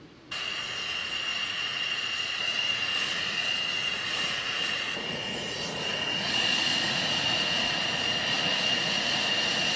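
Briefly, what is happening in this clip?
Two sharp clicks.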